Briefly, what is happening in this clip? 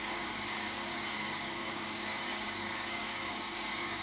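PILOUS ARG 200 metal-cutting band saw running with no cut under way: a steady hum and high whine from its motor, drive and band blade.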